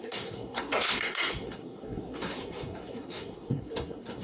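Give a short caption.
Irregular clicks and knocks of a cabbage and kitchen things being handled while the cabbage is washed.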